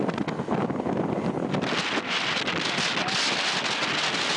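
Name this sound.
wind noise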